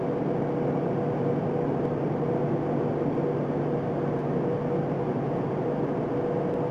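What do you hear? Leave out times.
Automatic car wash tunnel machinery running steadily, heard from inside the car: a constant rushing noise with a steady hum.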